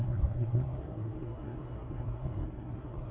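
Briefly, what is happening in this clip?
Outdoor ambience.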